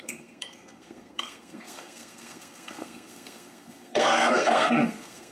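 A man coughing hard into a paper napkin: one rough burst of about a second, with a few pulses, after some faint clicks from handling dishes.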